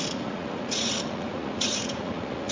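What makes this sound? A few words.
ratchet wrench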